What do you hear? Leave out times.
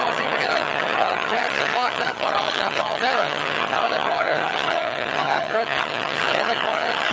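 Arena crowd at a live ice hockey game: many voices shouting and cheering at once, steady throughout, with occasional knocks of stick and puck.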